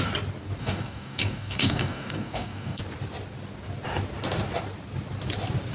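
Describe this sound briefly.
Plastic makeup packaging handled up close: lipstick caps and a small eyeshadow palette clicking open and shut, in short bursts of sharp clicks and rattles with quiet gaps between.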